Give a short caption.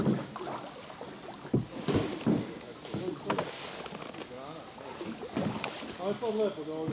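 Paddling a canoe.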